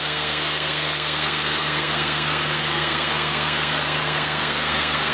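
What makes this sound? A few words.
sawmill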